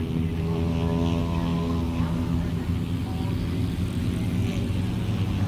british motorycle grand prix 2019 ... moto three ... free practice two contd ... maggotts ... lavalier mics clipped to bag ...